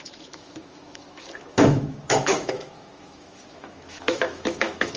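Water-filled plastic snow globe striking the wall and floor: one loud thud about two seconds in, a couple of smaller knocks right after, then a run of lighter knocks and clicks near the end. The globe dents but does not break.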